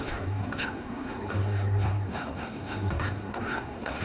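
A spatula stirs and scrapes dry vermicelli around a nonstick frying pan as the noodles are dry-roasted toward light golden, giving scattered clicks and scrapes. A low hum comes and goes underneath.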